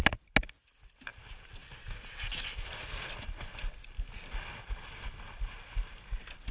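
Boat on open water: a low rumble of wind and water with irregular low thumps, after a few sharp knocks and a brief drop-out about half a second in.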